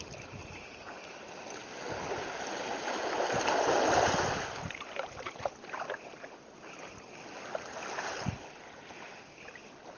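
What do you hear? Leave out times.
Wind and water noise rising and falling in gusts, with scattered small clicks from the spinning reel and rod being handled during a cast-and-retrieve.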